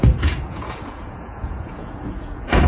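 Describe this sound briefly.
Kitchen cupboard doors and a small under-counter fridge door being opened and shut: a handful of clunks and clicks.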